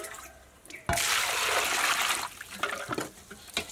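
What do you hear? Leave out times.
Water sloshing and splashing in a metal basin as a whole snakehead fish is washed by hand.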